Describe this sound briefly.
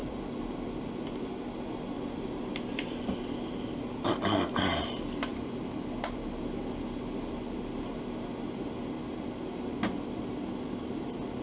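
Steady low motor hum of an airbrush setup.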